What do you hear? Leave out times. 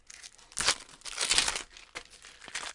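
Plastic packaging of a roll of Monokote covering film crinkling and rustling as the roll is unwrapped and handled.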